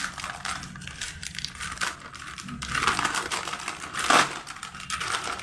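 Foil-lined plastic snack packet crinkling as it is cut open with scissors: a continuous crackly rustle, with one sharper, louder crinkle about four and a half seconds in.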